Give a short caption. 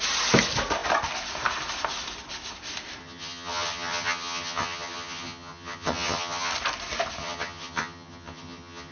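Plastic wrapping and a rolled diamond-painting canvas crinkling and rustling in irregular spells as they are unwrapped by hand and smoothed flat on a wooden table.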